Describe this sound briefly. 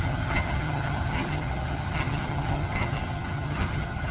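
GE 25-ton diesel locomotive idling with a steady low rumble while it turns slowly on a railroad turntable.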